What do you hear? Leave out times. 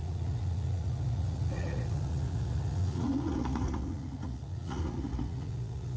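Parked Ferrari engines idling in a steady low drone.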